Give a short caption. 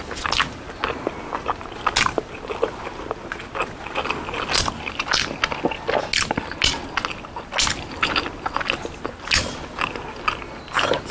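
Close-miked eating of fried street food: biting and chewing with many sharp, crisp crunches at irregular intervals.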